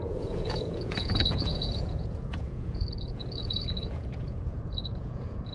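Small fishing bell clipped to the rod tip jingling on and off in short bursts as the rod is carried and moved, with a few light clicks over a steady low rumble.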